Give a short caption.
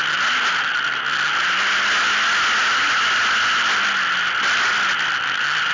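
Autocross buggy racing at speed, heard from a roof-mounted camera: a loud, steady rush of wind and engine noise, with the engine's note rising and falling underneath as the throttle comes on and off.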